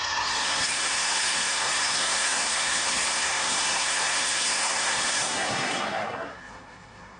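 SNCB passenger train, coaches with class 21 electric locomotive 2157, passing close at speed: a loud steady rush of wheel and running noise that stops abruptly about six seconds in as the train clears the crossing.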